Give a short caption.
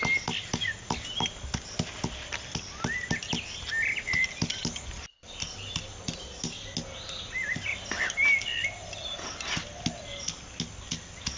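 Round stone pestle knocking and crushing ginger, green chillies and cumin on a flat stone grinding slab (shil-nora), a quick irregular run of sharp knocks.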